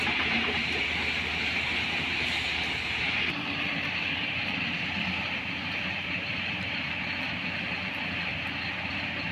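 Heavy diesel engines of earthmoving machinery and dump trucks running steadily, with the engine note changing about three and a half seconds in.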